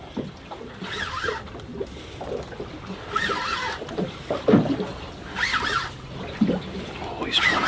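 Indistinct voices aboard a small boat, over water sloshing against the hull.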